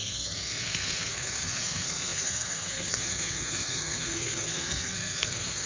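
Kitchen tap running steadily, water splashing as chestnut mushrooms are rinsed under it.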